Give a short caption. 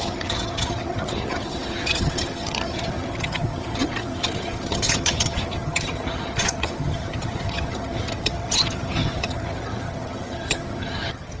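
Light clinks and scrapes of small metal parts being handled.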